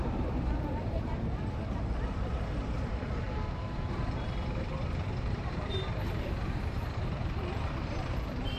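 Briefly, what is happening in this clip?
Busy city street ambience.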